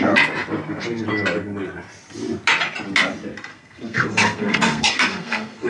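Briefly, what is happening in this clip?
Cutlery and china plates clinking repeatedly, in many short sharp clinks, as food is served at a dining table, with voices talking under it.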